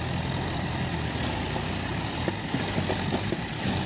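Tractor diesel engines running steadily, with a Mahindra tractor pulling a loaded trolley slowly through mud.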